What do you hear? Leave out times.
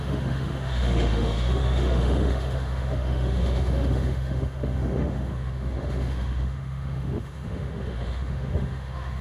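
Diesel engines of a small crawler bulldozer and a 5-ton dump truck running together.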